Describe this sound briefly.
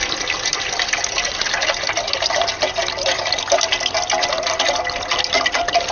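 Water pouring in a steady stream from a bottle into a metal camping pot, splashing, with a pitch that rises slowly as the pot fills.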